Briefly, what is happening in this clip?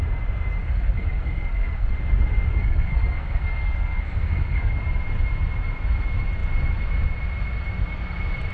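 Boeing 747-400 freighter's four jet engines at takeoff power during the takeoff roll: a steady roar with a high whine that creeps up in pitch.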